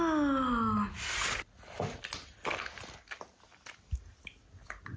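A toddler's falling, hum-like vocal sound lasting about a second, followed by a sharp smack and scattered soft clicks and mouth noises of eating.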